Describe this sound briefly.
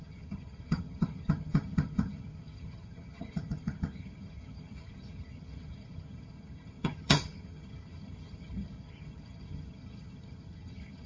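Wooden spoon stirring undercooked farfalle in a pot of boiling water.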